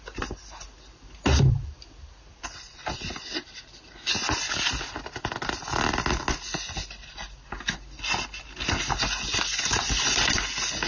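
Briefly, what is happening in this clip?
Cardboard packaging and paper handled close up: light taps and clicks on the box insert.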